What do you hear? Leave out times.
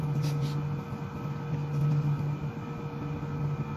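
Soft eating sounds: a plastic spoon scraping and scooping rice in a plastic bowl, with a few brief mouth sounds, over a steady low electrical hum that is the loudest thing throughout.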